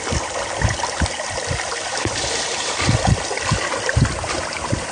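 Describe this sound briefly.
Shallow stream flowing over stones, with irregular sloshing and splashes from someone wading waist-deep and moving through the water.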